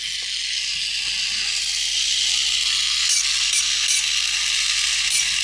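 A 1984 Tomy Dingbot toy robot's small battery motor running its freshly greased plastic gear train: a steady whir, with a few sharp clicks in the second half.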